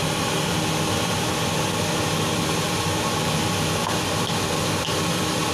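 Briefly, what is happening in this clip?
A wooden spatula stirring and turning greens and pork in a nonstick frying pan over a steady sizzle.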